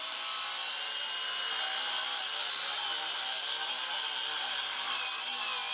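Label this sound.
angle grinder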